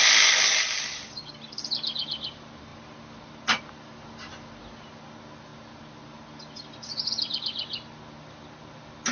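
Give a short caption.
Angle grinder grinding on a steel frame.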